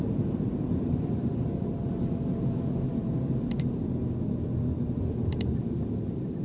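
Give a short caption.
Steady low rumble of a car driving on a town street, engine and tyre noise heard from inside the cabin.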